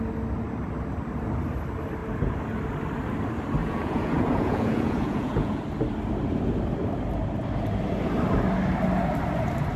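Light-rail trams running along the platform: a continuous rumble of steel wheels on rails, with a faint steady hum in the first two seconds and the noise swelling in the middle and again later as cars pass close by.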